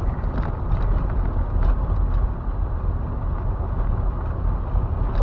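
Car driving on a loose gravel road, heard from inside the cabin: a steady low tyre rumble with irregular sharp clicks of stones thrown up against the car.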